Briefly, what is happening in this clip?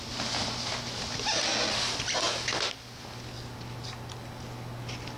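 Siberian cat licking and grooming a rabbit's fur.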